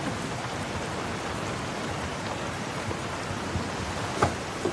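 Steady rain falling, an even hiss, with one brief sharper tick about three-quarters of the way through.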